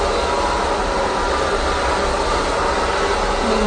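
A steady, even noise, a hiss with a low rumble under it, with no distinct events.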